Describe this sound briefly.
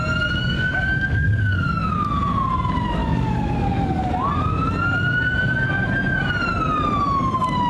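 Police car siren wailing.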